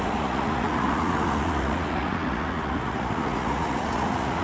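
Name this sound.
traffic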